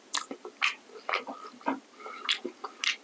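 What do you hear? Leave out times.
Close-miked chewing and wet mouth sounds of a man eating rice and barbecued chicken with gravy by hand, with frequent sharp, irregular clicks of lips and tongue.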